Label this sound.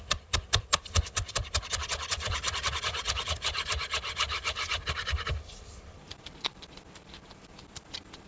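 knife chopping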